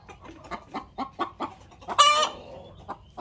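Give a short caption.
Chickens clucking and calling.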